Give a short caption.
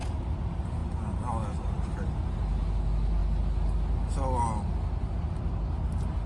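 Car cabin noise while driving.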